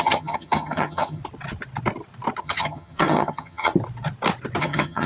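Metal C-clamp of a scissor-arm microphone stand being fitted onto an edge and its screw turned to lock it tight: irregular clicks, knocks and scrapes of metal.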